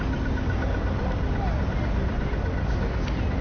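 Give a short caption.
City street ambience.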